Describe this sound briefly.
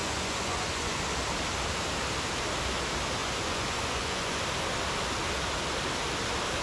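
Steady, loud rush of water from a FlowRider surf simulator, its pumps driving a thin sheet of water up the padded ride surface, with a faint voice over it now and then.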